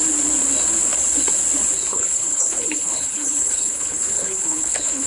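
Summer insect chorus: a steady, unbroken high-pitched buzzing drone.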